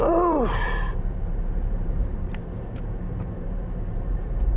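A drawn-out spoken "oof" at the start, then a steady low rumble with a few faint clicks.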